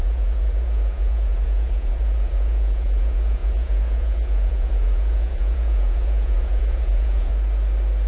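Steady low hum with a faint even hiss over it, from an open microphone and sound system, with no other event standing out.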